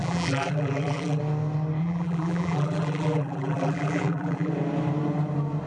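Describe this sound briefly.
Several Toyota Altis race cars driven hard through a corner, their engines revving, with notes rising and falling as they pass.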